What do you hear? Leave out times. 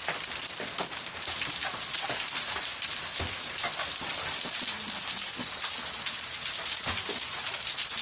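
Large hailstones falling heavily on a garden and paving: a dense, steady hiss full of sharp, separate clicks and knocks as individual stones strike.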